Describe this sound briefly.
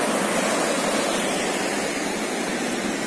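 Waterfall cascading over rocks: a steady, full rush of falling water.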